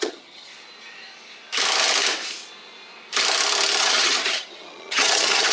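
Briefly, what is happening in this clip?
An impact wrench hammers on a seized, rusted lower control arm bolt in about ten short bursts with brief pauses between them. The bolt is breaking loose and backing out.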